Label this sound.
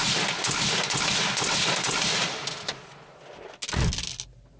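rifle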